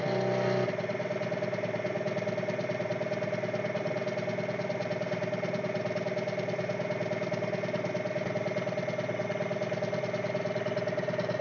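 CNC coil-winding machine running: its spindle turns the coil former while the wire-guide carriage traverses along the lead screw, making a steady mechanical whine. The tone shifts about half a second in, then holds even.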